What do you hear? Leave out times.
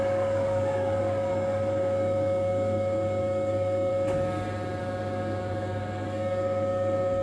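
Reishauer RZ 362A gear grinding machine running: a steady whine over a low hum.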